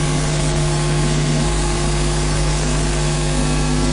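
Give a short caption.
Steady electrical mains hum with a faint hiss: the idle noise of the recording or sound system, near silence with no speech.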